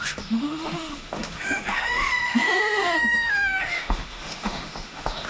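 A rooster crowing, one long drawn-out crow held through the middle, with shorter rising-and-falling calls before and within it, over scattered light clicks and knocks.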